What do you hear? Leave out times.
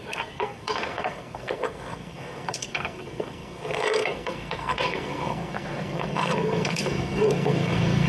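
Scattered sharp taps, clicks and scrapes on a hard tiled floor, irregular.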